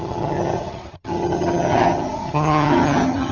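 A deep monster roar from a horror version of Squidward. It comes in two long stretches, broken by a sudden cut about a second in.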